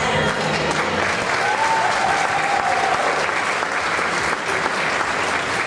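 Audience clapping steadily, a dense, continuous spatter of applause for the unicycle group's routine.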